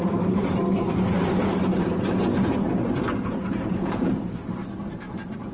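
Amsterdam tram running along its track, a steady rumble with a low hum and light rail clicks, growing fainter over the last couple of seconds.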